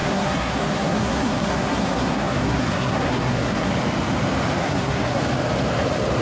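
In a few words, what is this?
backhoe loader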